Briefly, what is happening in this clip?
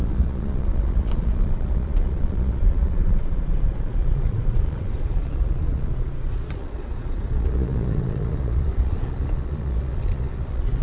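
Inside the cab of a 2023 Chevrolet Colorado ZR2 pickup driving slowly: a steady low rumble of its turbocharged four-cylinder engine and tyres.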